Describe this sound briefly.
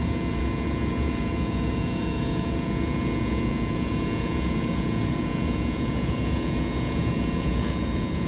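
Helicopter in flight, heard from inside the cabin: a steady engine and rotor drone with a strong low thrum and several steady whining tones.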